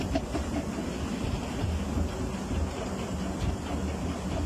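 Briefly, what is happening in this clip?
Log flume lift-hill conveyor hauling the boat up the incline: a steady mechanical rumble and hum with rapid clattering.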